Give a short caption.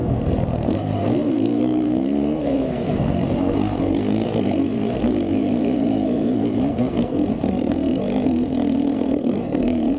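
A dirt bike engine revving up and down as it is ridden, its pitch rising and falling continuously, heard from a helmet-mounted camera.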